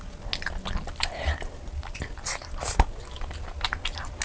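Close-miked chewing of saucy meat curry: wet mouth sounds and quick clicks and smacks, with one sharper click about three seconds in.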